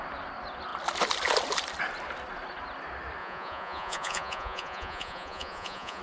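A splash in the water of the lake about a second in, followed by a run of faint, evenly spaced ticks.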